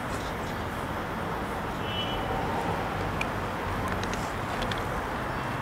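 Steady low outdoor background rumble, with a few faint clicks from cats chewing wet food.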